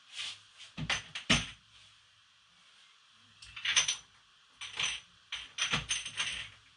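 Knocks and clatters of kitchen items being handled while someone rummages in a cupboard, in an irregular string with the loudest knocks about a second in.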